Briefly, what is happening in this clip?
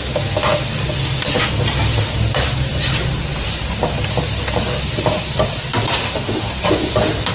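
Pea shoots and prawns stir-fried in a non-stick wok: a spatula scrapes and clacks against the pan over a steady sizzle.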